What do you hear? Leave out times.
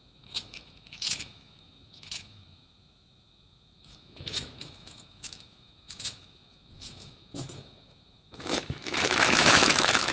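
A few scattered clicks of coins being handled.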